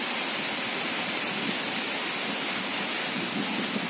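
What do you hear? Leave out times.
Waterfall: a steady rush of water falling down a rock face.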